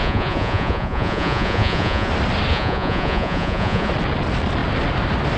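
Wind buffeting the microphone of a camera on a moving scooter: a loud, steady rushing noise with a heavy low rumble that covers any engine or road sound.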